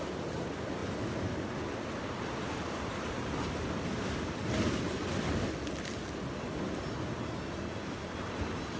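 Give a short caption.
Sea waves washing against the rocks.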